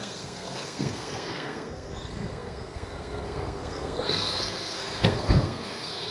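Electric 13.5-turn brushless motors of 2wd RC stadium trucks whining as they race, the high whine gliding up and down about four seconds in, over the rolling noise of tyres on carpet. Sharp thuds of the trucks hitting the track come about a second in and three times close together near the end.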